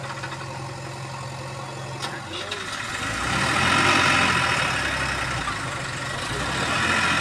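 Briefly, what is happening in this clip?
Diesel engines of a Massey Ferguson 7250 tractor and a JCB backhoe loader running steadily. A couple of sharp knocks come early.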